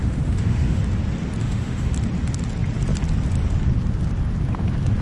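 Wind rumbling steadily on the microphone over an open wood fire crackling under a grill, with scattered sharp pops from the burning wood.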